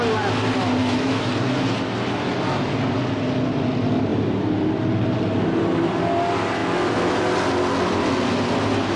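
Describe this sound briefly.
Stock car engines racing around a short oval track, pitch rising and falling as cars pass one after another.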